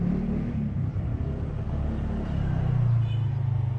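A motor vehicle engine running close by, a steady low hum that drops in pitch near the start and settles lower and stronger about three seconds in.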